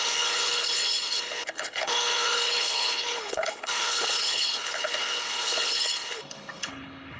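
King Industrial 12-inch radial arm saw running at speed and cutting into a wooden beam: a steady whine with cutting hiss. The sound breaks off sharply twice with a click, and dips to a quieter, lower sound for about a second near the end.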